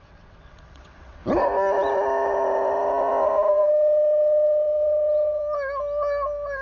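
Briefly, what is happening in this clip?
A golden retriever howls.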